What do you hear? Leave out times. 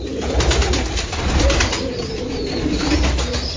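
Domestic pigeons in a loft cooing, a continuous murmur of many overlapping coos.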